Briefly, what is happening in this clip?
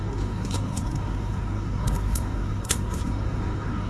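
Light, scattered clicks and crinkles of fingers picking at the plastic stiffener and flex cable on the back of a tablet display panel.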